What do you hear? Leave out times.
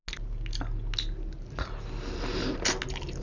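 Close-miked chewing of chicken drumstick curry and rice eaten by hand: many quick, irregular mouth clicks and smacks.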